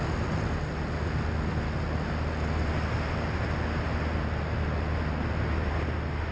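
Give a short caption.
Jabiru J160 light aircraft in flight: its four-cylinder Jabiru 2200 engine and propeller make a steady low drone under heavy wind rush on the microphone.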